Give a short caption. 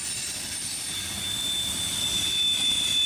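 Freight train's hopper cars rolling past, their steel wheels squealing in several high, steady tones over a low rumble.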